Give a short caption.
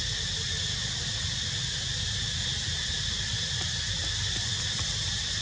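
Steady, high-pitched chorus of insects droning without a break, with a low rumble underneath.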